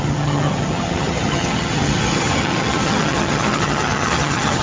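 Steady city traffic and road noise, heard from an open-top convertible.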